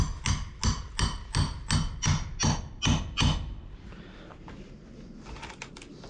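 Hammer strikes, about a dozen in quick succession at roughly three a second, stopping about three and a half seconds in.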